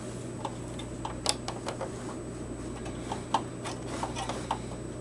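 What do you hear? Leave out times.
Scattered small plastic and metal clicks and taps as the old AGP graphics card is worked free of its slot and the green plastic retention latch is handled, over a steady low hum.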